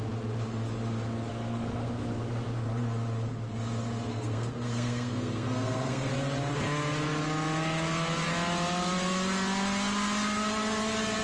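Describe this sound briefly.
Front-wheel-drive mini stock race car's engine heard from inside the caged cockpit.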